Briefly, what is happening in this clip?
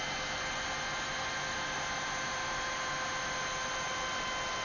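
Parkside PSTK 800 C3 800 W barrel-grip jigsaw running continuously while cutting a curved line.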